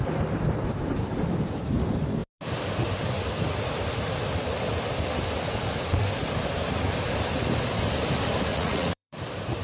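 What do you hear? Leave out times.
Thunderstorm.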